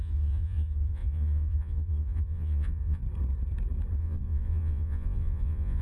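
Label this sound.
wind noise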